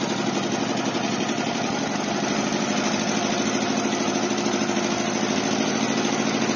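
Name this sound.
engine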